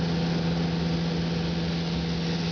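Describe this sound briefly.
Gravity-feed paint spray gun hissing steadily as compressed air atomises clear coat, over a steady low hum.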